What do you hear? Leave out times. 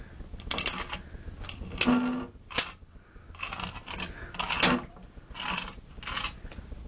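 Electric arcs from a home-built high-voltage capacitor bank (two 1000 µF, 220 V capacitors) blasting a circuit board: a series of sharp, loud snaps at irregular intervals.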